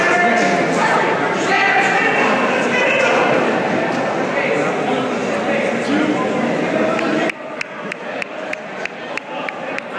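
Spectators' voices and chatter echoing in a school gymnasium. About three-quarters of the way through, the chatter drops away suddenly and a steady run of sharp taps follows, about three a second.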